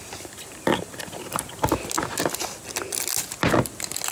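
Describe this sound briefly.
Homemade purple slime being poked and squished by hand, giving irregular small pops, clicks and crackles as air bubbles burst.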